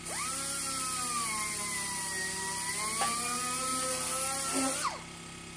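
Small electric motor of a sanding machine switched on, spinning up with a rising whine, running for about four and a half seconds with a slightly wavering pitch, then switched off and winding down.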